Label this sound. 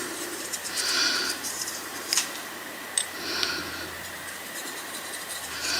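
paintbrush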